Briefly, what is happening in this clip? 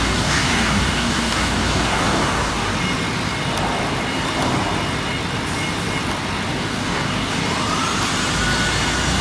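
Machine motor whine: a tone that rises, holds.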